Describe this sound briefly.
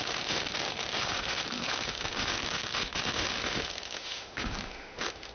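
Clear plastic bag crackling and crinkling loudly as hands work it open and pull out the bundle of diamond-drill packets inside.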